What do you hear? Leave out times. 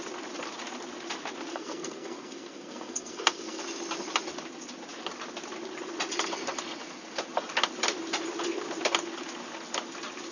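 Storm sounds inside a sailboat's cabin: a steady low moaning drone that swells and fades.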